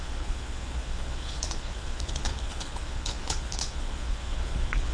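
Computer keyboard typing: a quick run of keystrokes starting about one and a half seconds in, with one more near the end, over a steady low hum.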